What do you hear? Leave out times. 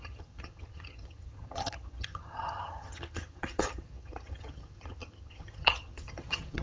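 A person biting and chewing a fried fish cake bar close to the microphone, with a run of irregular bites and wet mouth clicks.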